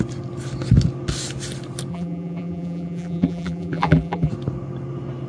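Scattered handling clicks and knocks, with one sharp click about half a second in as the loudest, and a short hiss about one and a half seconds in. Under them runs a faint steady hum, and the clicks die away near the end.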